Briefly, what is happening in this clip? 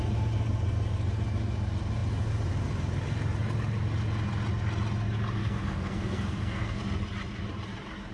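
Norfolk Southern diesel-electric locomotive passing at the head of an intermodal freight train, its engine running with a loud low drone and a steady hum.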